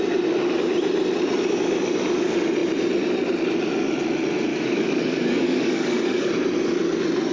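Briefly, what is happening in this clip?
Electric 1/10-scale RC crawlers' motors and gear drives whining steadily as they crawl over the course.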